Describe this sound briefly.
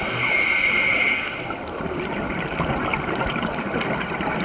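Underwater sound of scuba regulator breathing.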